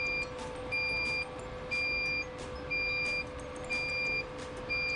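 Alarm on a ship's GMDSS radio console beeping about once a second, each high beep about half a second long, over a steady lower tone from the equipment. It sounds while the MF/HF set runs on battery with its AC power turned off.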